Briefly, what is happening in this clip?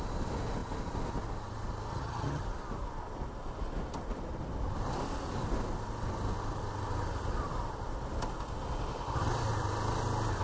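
Engine of a Honda sport motorcycle running while riding, heard from the rider's seat.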